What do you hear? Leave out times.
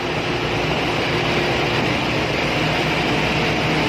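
Steady, loud drone of ship's engine-room machinery: a constant low hum under a wide, even rushing noise.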